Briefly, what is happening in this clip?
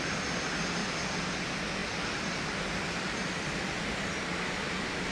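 Steady rush of water from an artificial waterfall splashing into a pool.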